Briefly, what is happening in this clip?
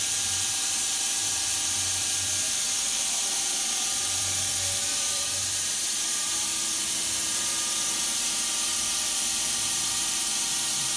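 XYZ 710 vertical machining centre running: a steady hiss with several steady whining tones from its motors and drives.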